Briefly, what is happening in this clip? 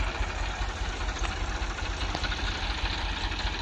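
Diesel tractor engine idling steadily.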